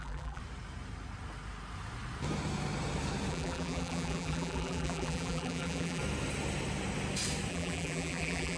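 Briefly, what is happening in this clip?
Heavy diesel earthmoving machinery running, its engine note shifting with load.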